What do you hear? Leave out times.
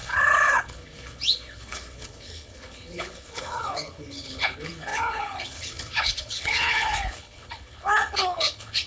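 Green parrot calling.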